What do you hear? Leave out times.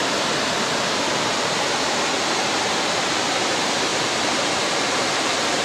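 Steady, even rush of water pouring over a nearby river dam.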